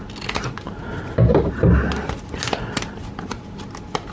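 Scissors snipping across the top of a foil trading-card pack, with the wrapper crinkling as it is handled and then pulled open. Two dull thumps come about one and a half and two seconds in, and a sharp snip comes shortly after.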